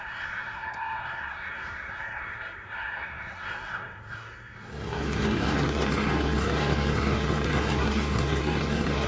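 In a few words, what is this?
crow, utility vehicle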